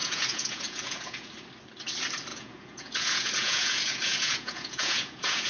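Plastic bag crinkling in stretches as a wedge of Parmesan cheese is taken out of it, with one sharp knock about four and a half seconds in.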